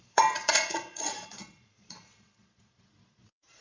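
A steel plate set over a clay cooking pot as a lid, landing with a sharp clank that rings and fades over about a second, followed by a faint click.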